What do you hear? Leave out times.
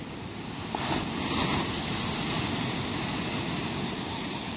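Ocean surf breaking on a sandy beach.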